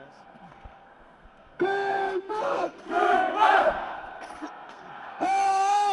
Ultras from football club FC Copenhagen supports their team in a 5-1 defeat against FC Midtjylland